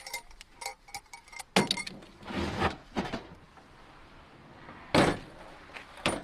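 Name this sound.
water pouring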